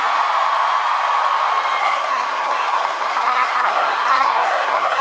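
Large concert crowd cheering and whooping steadily, with voices close by.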